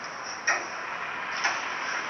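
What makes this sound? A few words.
clock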